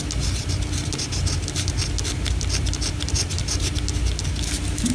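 A pencil scratching faintly on paper in many short strokes as it writes out a word.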